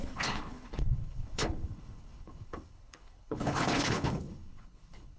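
Several sharp knocks and clicks, the strongest about a second and a second in, with a louder burst of noise lasting about a second around three and a half seconds in.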